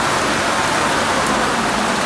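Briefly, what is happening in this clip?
Heavy rain pouring down steadily with a dense, even hiss.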